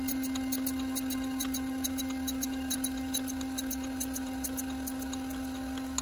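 DoALL surface grinder running a grinding pass on a 1911 frame part: a steady hum from the wheel and spindle with a quick, irregular crackle of the wheel cutting metal.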